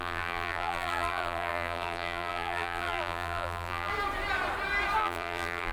No-nuke Movement occupy Zhong Xiao W. Rd.
Sony PCM D50+ Soundman OKM II